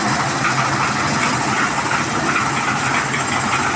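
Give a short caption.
Kirloskar 15 HP single-cylinder diesel engine running steadily, driving a concrete mixer through a belt and pulley.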